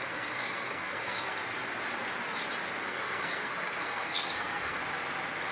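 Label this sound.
birds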